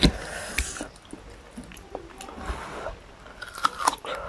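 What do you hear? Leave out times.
Close-up eating sounds: chewing, lip smacks and small clicks while picking at boiled pork leg and rice by hand.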